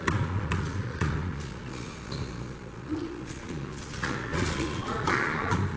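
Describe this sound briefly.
Basketball game in a gym: a ball bouncing on the hardwood court and players' sneakers squeaking, with voices chattering in the background, all echoing in the large hall.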